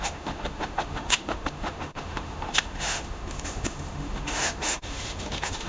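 Close-miked eating sounds as grilled meat is bitten off a wooden skewer and chewed: wet clicks and smacks at irregular intervals, with a couple of longer crunchy bursts, over a steady low hum.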